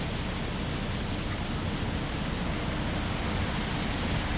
金龍湖, Dawu Township - At the lake
At the lake, traffic sound, The weather is very hot, The sound of the wind and leaves
Zoom H2n MS +XY